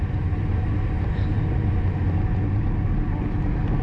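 Steady wind rushing over the microphone of a camera on a moving bicycle, a continuous low rumble mixed with road noise.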